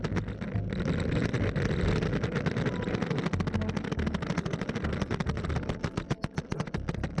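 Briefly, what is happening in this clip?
Longboard wheels rolling fast over a rough, gritty bridge deck, heard as a loud steady rumble close to the board.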